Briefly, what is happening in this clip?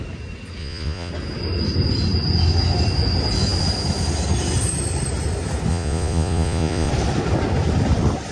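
Empty intermodal well cars of a BNSF freight train rolling past, a steady rumble of steel wheels on rail.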